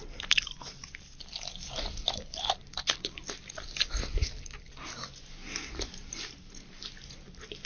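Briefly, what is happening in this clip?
Macarons being bitten and chewed close to the microphone: crisp shell crunches and soft, moist chewing, irregular and continuous. One louder low thump comes late on.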